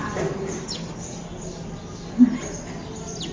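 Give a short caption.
Small birds chirping: several short high calls, each dropping quickly in pitch.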